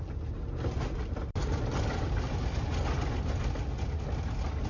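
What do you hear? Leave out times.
Loud cabin noise of a 1982 VW T3 van driving on a corrugated dirt road: a steady, rough rumble of engine and road with dense rattling.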